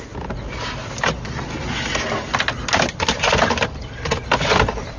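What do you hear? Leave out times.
A bundle of RCA signal and speaker cables being pulled through behind a car's dashboard. The cables rustle, and irregular sharp clicks and knocks come as the plugs and cables hit the plastic trim.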